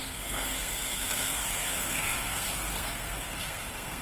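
Steady outdoor background noise: an even hiss with a low hum underneath, with no distinct event standing out.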